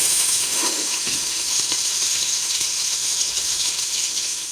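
Sliced onions sizzling in hot ghee in a steel pot, a steady crackling hiss while they are stirred to brown.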